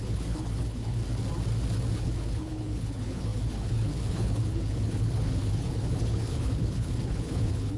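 Inside a car driving on a wet expressway in heavy rain: a steady low rumble of engine and tyres on the wet road, with the hiss of rain and spray.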